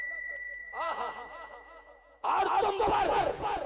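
A steady high-pitched whine over the PA system, with faint voices under it, cuts off about two and a half seconds in. Loud shouted chanting by several voices then bursts out.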